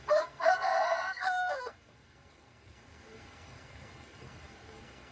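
A rooster crows once, loud over steady rain: a short first note, then a longer held call of under two seconds that drops off at the end.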